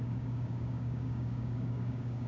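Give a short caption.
A steady low hum that holds unchanged throughout, with no other events.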